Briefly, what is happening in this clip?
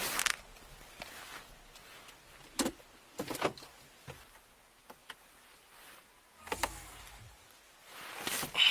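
Handling noises inside a car.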